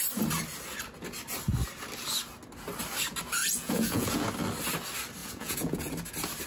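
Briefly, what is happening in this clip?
Polystyrene foam packing end caps scraping and rubbing against each other and against a cardboard box as they are pulled free, with a few sharp knocks.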